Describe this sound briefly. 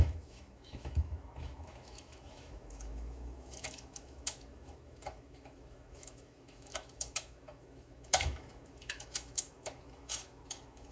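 Hands handling the plastic housing and circuit board of a portable Bluetooth speaker being taken apart: irregular light clicks and knocks of plastic parts and connectors.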